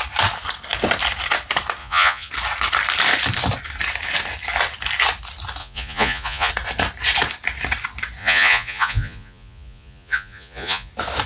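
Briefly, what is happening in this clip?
Small plastic accessory bags and cardboard packaging being handled and opened.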